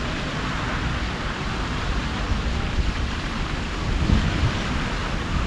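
Fountain jets splashing steadily into a pond, with wind buffeting the microphone in low gusts, strongest about four seconds in.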